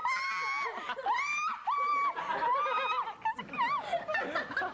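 Young women's high-pitched giggling and squealing laughter, the laughter of someone being tickled.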